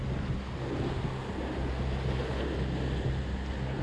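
Sea surf breaking and churning against the rocks below, loud and steady, with wind rumbling on the microphone.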